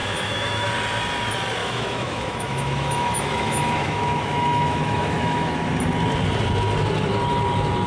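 RC 6x6 rollback truck's motor and drivetrain whining as it drives along, the higher tones drifting up and down in pitch as it changes speed.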